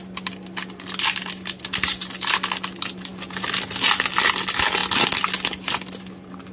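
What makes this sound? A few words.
card pack wrapper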